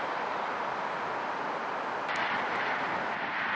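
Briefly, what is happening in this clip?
Electric InterCity 225 express train running past at speed, a steady rushing rumble.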